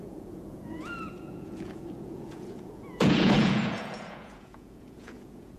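A single loud bang about two and a half seconds in, cutting in sharply and dying away over about a second, over a steady low drone. A short high chirp sounds about half a second in.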